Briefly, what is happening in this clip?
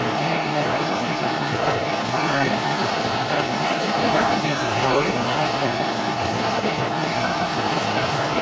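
Hand-held gas brazing torch burning steadily, a loud constant rush of flame, as it heats a workpiece in a firebrick jig up to brazing temperature.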